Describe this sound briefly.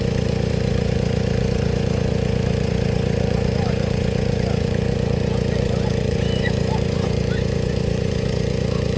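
An engine running steadily at an even, unchanging speed.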